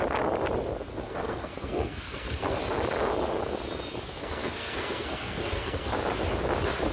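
Jet noise of a Boeing 737-800 on landing approach passing low overhead, its CFM56 turbofans running steadily. Gusts of wind buffet the microphone over it.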